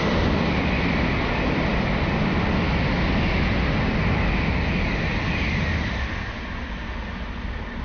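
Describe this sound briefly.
Tokaido Shinkansen N700-series trains passing through the station at speed.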